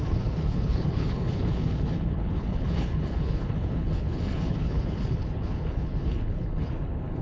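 Steady road and engine noise heard inside a car cruising at motorway speed: a constant low rumble from tyres and engine.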